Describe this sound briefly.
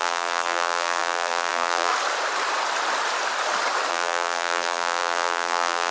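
Shallow forest river rushing over a stony riffle.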